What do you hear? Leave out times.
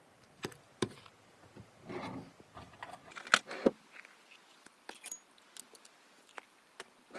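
Clicks, taps and rustles of small objects handled on a desk, among them a clear plastic case being opened and closed.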